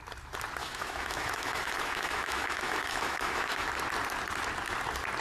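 An audience applauding, building up over the first second or two and then holding steady.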